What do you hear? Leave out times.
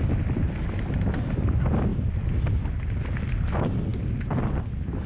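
Mountain bike descending a dirt trail: wind buffeting the action camera's microphone over the rumble of the tyres on the ground, with several sharp knocks and rattles as the bike hits bumps.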